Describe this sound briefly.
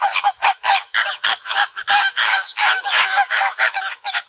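A flock of greater flamingos calling all together: a dense, continuous chatter of many short, overlapping calls.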